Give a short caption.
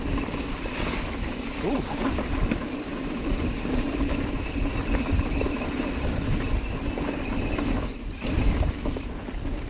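Mountain bike riding over a leaf-covered dirt trail: a continuous rumble and rattle of tyres and bike over the ground.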